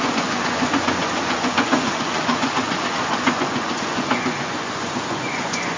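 Hitachi escalator running, its moving steps giving a steady mechanical rumble with irregular light clicking and rattling. The clicks thin out and the sound eases a little from about four seconds in.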